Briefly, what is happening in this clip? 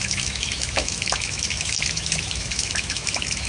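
A brood of Muscovy ducklings peeping: a steady stream of many overlapping high, short chirps.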